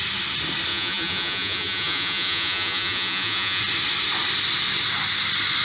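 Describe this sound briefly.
Model steam locomotive's sound module giving a steady steam hiss as the engine moves off.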